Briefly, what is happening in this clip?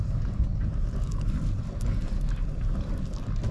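Potter's wheel turning while wet hands shape a large clay bowl: a steady low rumble with scattered small clicks and wet sounds of hands on clay.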